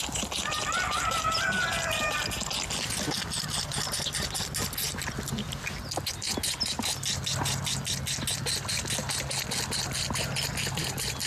Soundscapes > Nature
Charlie Chaplin the baby sheep sucking bottle